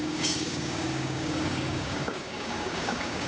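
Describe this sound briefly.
Toronto streetcar running on its rails, heard from inside: a steady low motor hum with the wheels rumbling over the track and a few sharp clicks and rattles.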